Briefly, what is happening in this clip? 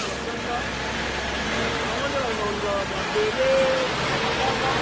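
Heavy diesel truck approaching slowly, its engine growing steadily louder.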